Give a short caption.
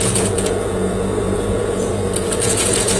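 Sewing machine running, stitching through layers of cotton fabric to lock the collar seam with a backstitch, over a steady motor hum.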